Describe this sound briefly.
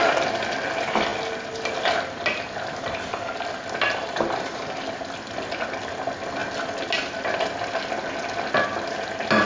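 Beef simmering and sizzling in an open aluminium pressure cooker while a wooden spatula stirs it.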